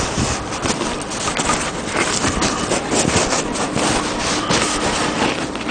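Cloth rustling and rubbing as hands handle fabric and thread close to the microphone, with irregular small clicks and taps.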